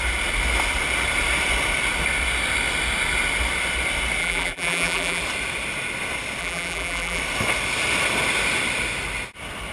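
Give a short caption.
Small waves washing onto a sandy shore, with wind rumbling on the microphone.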